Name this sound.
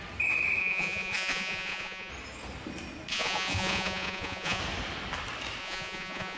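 ice hockey game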